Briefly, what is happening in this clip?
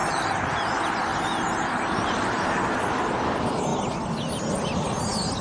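A huge flock of blackbirds chattering, many short squeaky calls overlapping.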